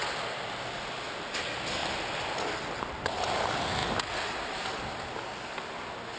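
Hockey skate blades scraping and carving on rink ice as the camera-wearer skates, with a rushing hiss of air on the microphone and a few sharp clicks.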